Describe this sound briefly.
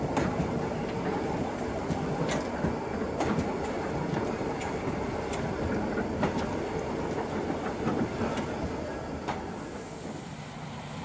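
Diesel train running on old jointed track.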